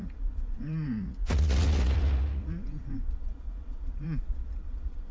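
A man humming short rising-and-falling 'mmm' sounds with his mouth closed while chewing. About a second in, a sudden loud burst of noise that fades away over about a second.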